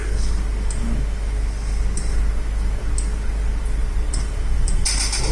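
Computer mouse clicking: single sharp clicks about once a second, then a quick run of several clicks near the end, over a steady low electrical hum.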